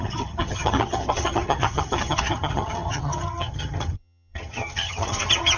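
Young chickens clucking and cheeping while pecking feed from a wooden trough, with many quick taps of beaks. The sound cuts out completely for a moment about four seconds in.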